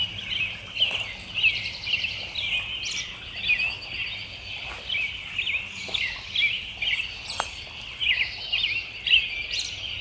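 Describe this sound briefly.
Natural field recording of a dense chorus of animal calls: many short chirps overlapping without a break, with a few higher whistled calls over them now and then.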